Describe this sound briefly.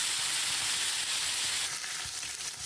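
Oil sizzling steadily as whole fish fry in a frying pan.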